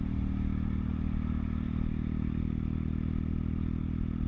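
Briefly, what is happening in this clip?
A Buell motorcycle's Harley-derived engine running steadily at cruising speed.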